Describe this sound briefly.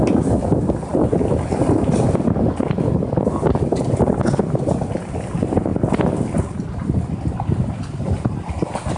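Wind buffeting the microphone of a camera carried on a moving vehicle.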